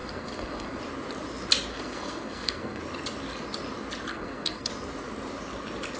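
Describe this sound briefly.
Close-up eating sounds of rice and chicken curry eaten by hand: chewing, lip smacks and short sharp clicks of fingers on a plastic plate, scattered throughout.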